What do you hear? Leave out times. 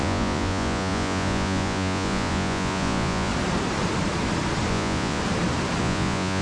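Steady rushing of a fast mountain river running white over rocks, an even roar with no breaks.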